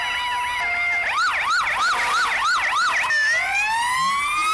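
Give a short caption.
Fire-truck sirens sounding loudly at close range, several overlapping: fast yelping warbles alternate with slow wails that rise and fall.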